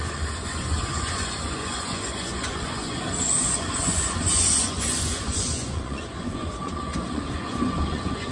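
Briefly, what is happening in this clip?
Narrow-gauge steam locomotive and train running: steady steam hiss and the rattle of wheels on rail.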